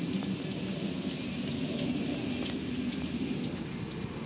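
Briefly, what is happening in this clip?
Steady low rumble of outdoor street noise, picked up by a hand-held phone while walking.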